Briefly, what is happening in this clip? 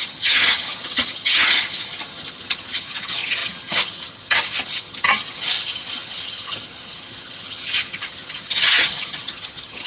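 A steady, high-pitched chorus of insects.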